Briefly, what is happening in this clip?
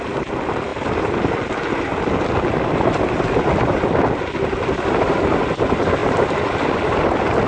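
Wind rushing over the microphone of a Varla Eagle One dual-motor electric scooter as it is ridden flat out in its fastest mode, reaching about 37 mph.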